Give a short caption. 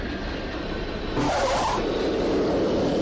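Boeing 707 jet engines whining and rushing as the airliner lands, the whine falling slowly in pitch.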